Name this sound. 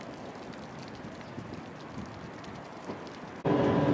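tram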